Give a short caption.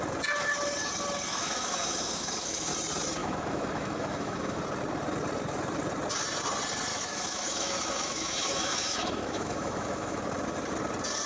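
Homemade circular saw bench ripping a log lengthwise: a steady, loud rasping cut of blade through wood. The sharper, hissing edge of the sound drops out and comes back abruptly several times.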